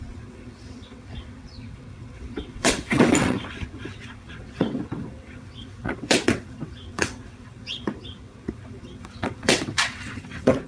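Sharp knocks of a cricket bat striking tennis balls, about six of them spaced a second or more apart, two coming close together about three seconds in with a longer rattle after them.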